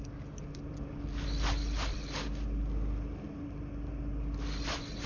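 Spinning reel cranked in two short spells of a few turns each, the stop-and-go retrieve used to hop a spinjig along the bottom. Under it runs a steady low hum with wind rumble on the microphone.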